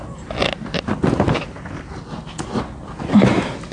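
Rustling and irregular light clicks of knitting project bags being picked up and handled, with a short, louder knock about three and a half seconds in.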